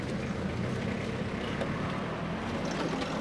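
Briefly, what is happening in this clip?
Minibus engine running with the body rattling, heard from inside the cabin: a steady low drone under a noisy din, with scattered clicks and knocks.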